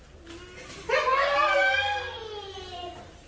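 A long excited vocal cry, starting high and falling in pitch over about two seconds, beginning a little under halfway through; only faint sounds come before it.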